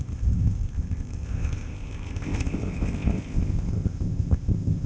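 Mountain bike ridden over a dirt trail: a steady low rumble from the tyres and wind, with scattered clicks and rattles as the bike goes over bumps.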